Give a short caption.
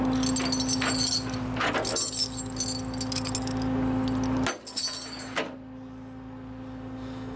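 Tow chain clinking and jangling as it is dragged out on the flatbed's winch cable, over the steady hum of the tow truck's engine running with the PTO engaged.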